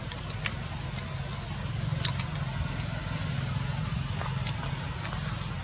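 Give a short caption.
Steady low outdoor rumble with faint, indistinct voices and occasional small clicks.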